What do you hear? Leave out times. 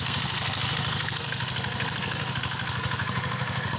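Single-cylinder diesel engine of a Kubota G1000 two-wheel hand tractor running with a steady rapid beat under load as it pulls a plough through the soil.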